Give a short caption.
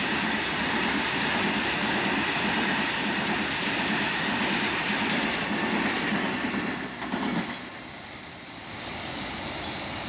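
Freight train of hopper wagons rolling past close by, a loud steady rush of wheels on rail.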